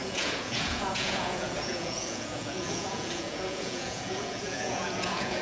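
Indistinct voices carrying across a large indoor hall, with three sharp knocks about half a second apart in the first second or so, the second the loudest.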